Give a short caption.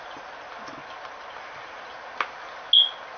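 Small scattered clicks and taps of a hex driver and screws as a carbon fiber quadcopter frame's top plate is screwed onto its standoffs, over a steady background hiss.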